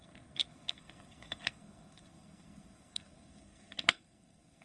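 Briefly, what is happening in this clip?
Plastic Lego bricks being pressed onto a baseplate and handled, giving sharp, irregular clicks and taps, sometimes several in quick succession.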